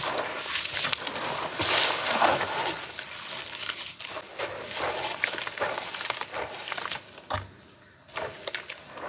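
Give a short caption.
Hands swishing and squeezing crumbled charcoal cake in a basin of water.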